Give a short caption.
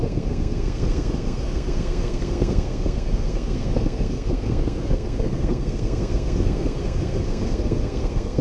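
Motorcycle riding along at road speed: the engine runs steadily under heavy wind rush over the bike-mounted camera's microphone.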